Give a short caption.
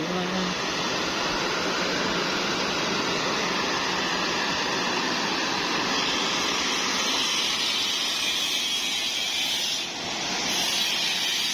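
High-pressure gas wok burner and three ring burners of a commercial stainless-steel range burning at full flame: a steady, loud roar of gas, dipping briefly a few times.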